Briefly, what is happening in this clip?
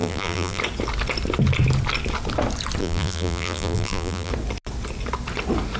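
Close-miked mukbang chewing of spicy tteokbokki rice cakes and fish cake, with many short wet mouth clicks scattered throughout.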